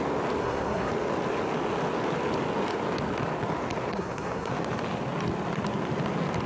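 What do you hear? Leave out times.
Metal wheels of an HO-scale model railroad car rolling along the track, heard through the car's own body as a steady hiss.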